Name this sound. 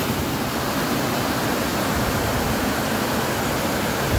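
stream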